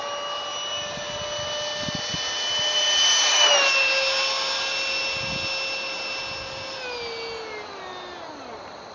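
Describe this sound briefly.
Detrum 70mm electric ducted fan on an RC flying-wing jet whining as it passes overhead.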